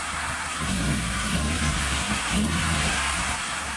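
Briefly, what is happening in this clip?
BMW E36 325i's 2.5-litre straight-six idling.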